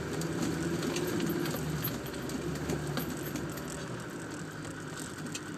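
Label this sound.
off-road vehicle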